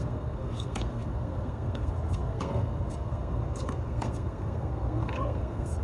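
Tennis rally on a hard court: racquets striking the ball and the ball bouncing, a sharp pock every second or so, the loudest about four seconds in when the near player hits a backhand. Under it runs a steady low rumble.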